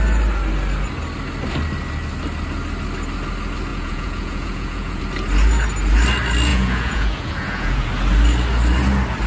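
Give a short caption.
Diesel engine of a Cat 938G II wheel loader running and revving up and down several times as the machine drives and raises and curls its bucket.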